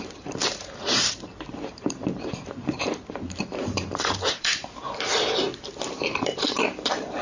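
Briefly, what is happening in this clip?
A man chewing mouthfuls of soft desserts (cream cake and mochi) with wet clicks and smacks of the mouth, and sharper, louder crunches or clicks now and then.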